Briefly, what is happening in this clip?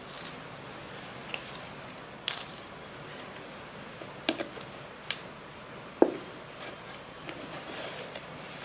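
Fingers crushing and crumbling solid mothball cakes: faint gritty crumbling broken by a scattering of sharp cracks as pieces snap.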